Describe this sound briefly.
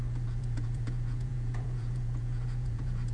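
Pen stylus writing on a tablet: light scattered ticks and scratches as a word is handwritten, over a steady low hum.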